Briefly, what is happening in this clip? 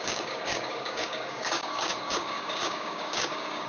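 Stick (arc) welding on square steel tubing.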